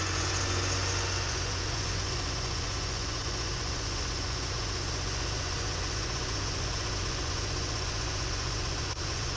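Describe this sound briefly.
Fendt 200S tractor's diesel engine heard from inside the cab while driving.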